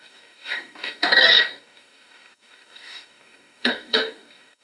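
A metal spoon scraping against a steel bowl as thick masala is spooned out onto rice. There is a short run of scrapes about a second in, the loudest part, and two brief scrapes near the end.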